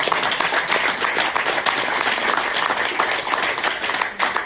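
Audience applauding, many people clapping steadily and loudly.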